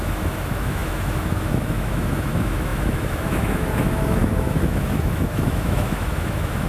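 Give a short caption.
Diesel locomotives at the head of a coal unit train approaching with a steady low rumble, mixed with wind buffeting the microphone.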